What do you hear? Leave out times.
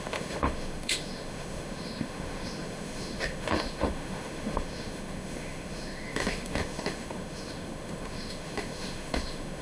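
Pizza being torn apart and chewed: scattered soft crackles and clicks.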